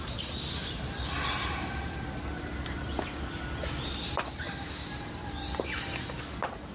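Outdoor ambience: a steady low rumble with birds chirping, broken by two sharp clicks about four and six seconds in.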